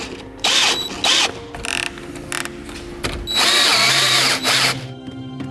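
DeWalt cordless drill-driver winding bolts into a plywood board: several short bursts of the motor, then one longer run of about a second, its pitch wavering with the load.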